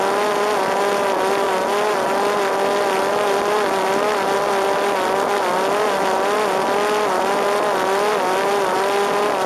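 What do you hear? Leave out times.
Parrot Disco fixed-wing drone's electric motor and pusher propeller running steadily in flight, a constant whine that wavers slightly in pitch, over a steady rush of air.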